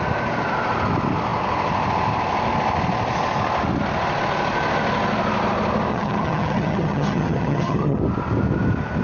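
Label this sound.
machinery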